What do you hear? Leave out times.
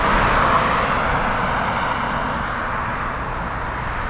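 Jet engines of a DHL Boeing 767-300 freighter running as it taxis onto the runway for takeoff.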